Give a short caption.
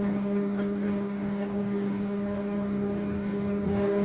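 Steady machine hum holding the same pitch throughout.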